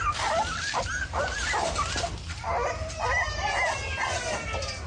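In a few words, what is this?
puppy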